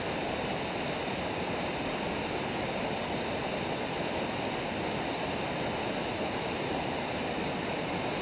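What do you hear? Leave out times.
Steady rush of river water pouring over shallow rock-ledge cascades and rapids close by, even and unbroken throughout.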